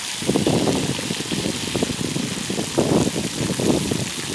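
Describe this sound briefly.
Splash-pad fountain jets spraying, a steady hiss of falling water.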